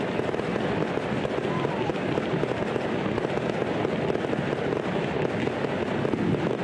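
Aerial fireworks display, with shells bursting and crackling in rapid, continuous succession.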